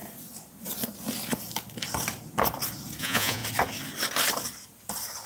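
Pages of an antique hardcover book being opened and leafed through by hand: soft paper rustling with a few sharp page snaps, the loudest about two and a half and three and a half seconds in.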